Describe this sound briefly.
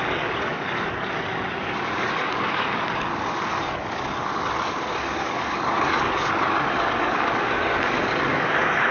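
Peterbilt dump truck's diesel engine running steadily as it unloads a load of soil.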